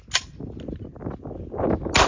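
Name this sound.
carbine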